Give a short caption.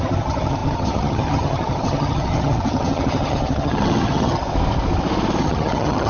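Suzuki DR650's single-cylinder engine running steadily at low revs.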